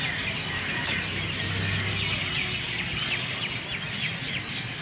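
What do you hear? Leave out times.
Small birds chirping repeatedly in the background, many short high chirps over a steady faint hiss.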